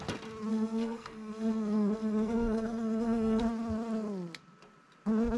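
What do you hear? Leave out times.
A honeybee buzzing close to the microphone.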